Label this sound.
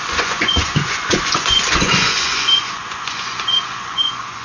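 camera timer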